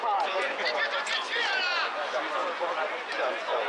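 Several people shouting and calling out across an open sports field, the words not clear, with one loud, high-pitched shout about halfway through.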